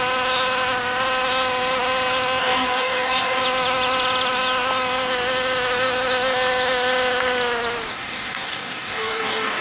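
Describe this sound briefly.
Honeybee buzzing in flight: a steady wingbeat hum that comes in three long spells with short gaps between.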